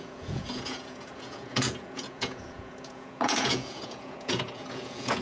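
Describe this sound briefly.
Pliers and a TV's metal-shielded IF module circuit board being handled.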